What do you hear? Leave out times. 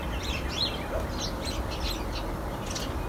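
Small songbirds chirping and calling.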